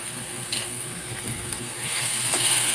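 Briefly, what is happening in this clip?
Small chicken pieces sizzling in an aluminium wok while a metal spatula stirs and scrapes them, with sharp clinks of the spatula against the pan.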